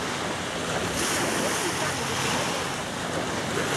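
Steady outdoor wind rumbling on the microphone, mixed with the wash of choppy water along the shore.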